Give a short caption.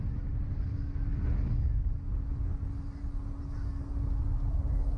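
Low wind rumble on a helmet-mounted camera's microphone while riding an electric bike, with a steady hum under it.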